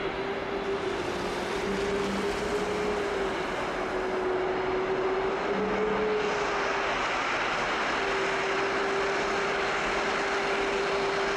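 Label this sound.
jet aircraft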